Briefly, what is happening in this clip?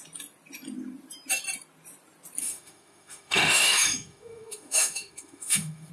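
Steel knife cutting through a crisp paratha and striking and scraping a white stone board. Light clinks and scrapes come irregularly.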